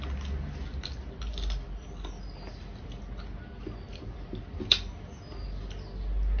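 Eating by hand: fingers mixing and scooping rice and curry on metal plates, with chewing and small wet clicks. One sharp tick on a plate comes about five seconds in.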